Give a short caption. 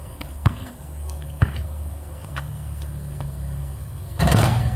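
A basketball bouncing on an outdoor hard court, a few separate bounces spaced out.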